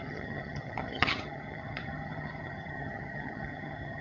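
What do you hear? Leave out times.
Clear plastic packaging bag crinkling as it is handled.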